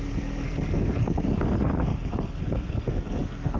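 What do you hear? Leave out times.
John Deere 1025R compact tractor's diesel engine idling steadily.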